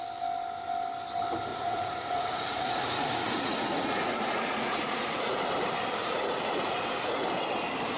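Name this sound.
freight train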